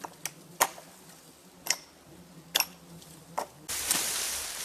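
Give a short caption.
Axe chopping branches off a felled conifer.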